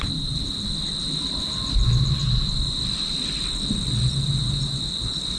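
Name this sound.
cricket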